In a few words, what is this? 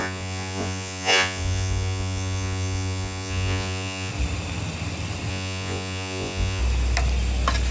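cooking pot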